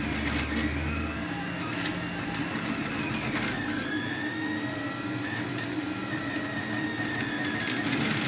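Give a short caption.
Steady low hum, like a small motor or fan running.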